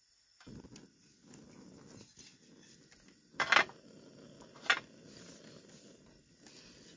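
Portable butane camping stove lit with a lighter about half a second in: the burner catches suddenly and then runs with a steady low gas-flame rush. An aluminium pot is set on the stove's metal grate with a loud clank about three and a half seconds in and a smaller one a second later.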